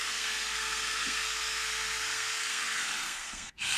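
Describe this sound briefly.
Bosch GSG electric foam cutter running steadily as its reciprocating blades cut through soft two-inch upholstery foam along the edge of a wooden headboard.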